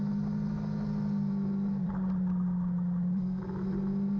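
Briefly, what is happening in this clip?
Motorcycle engine at high revs on a race track, its pitch rising and falling in long slow sweeps with a few abrupt steps as gears change, over wind rushing on the bike-mounted camera's microphone.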